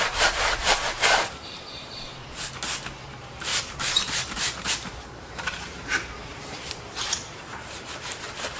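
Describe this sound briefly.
A bristle wheel brush scrubbing a soapy chrome truck wheel in rapid back-and-forth strokes.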